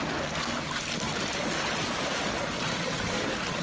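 Shallow lake water washing and splashing steadily as children swim and kick through it.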